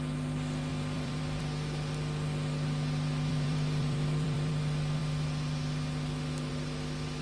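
Steady mains hum with a background hiss: electrical hum on an old broadcast videotape's sound track.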